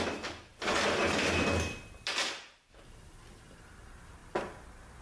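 Automatic-transmission parts handled on a workbench: two long sliding scrapes, then a sharp knock, and a single click near the end.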